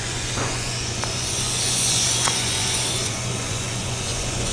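A plastic spreader scraping over a fibreglass boat hull, working thickened epoxy filler into osmosis blister holes in strokes, over a steady low hum, with a few faint ticks.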